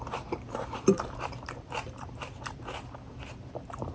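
A person chewing a mouthful of salad close to the microphone: a run of small, crisp crunches, the loudest about a second in.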